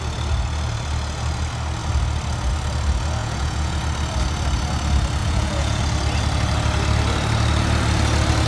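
Swaraj 969 tractor's three-cylinder diesel engine running steadily under load as it pulls a spring-tine cultivator through the soil, growing louder as it comes close in the last few seconds.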